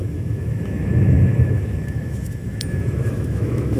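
Low background rumble of distant engine noise, swelling a little over a second in, with a faint steady high whine running through most of it.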